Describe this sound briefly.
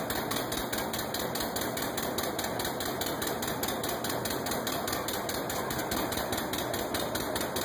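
Early vintage tractor engine running steadily on its first start under its owner.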